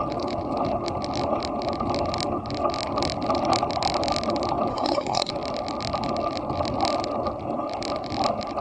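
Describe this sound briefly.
Bicycle riding along an asphalt path, heard from a camera mounted on the bike.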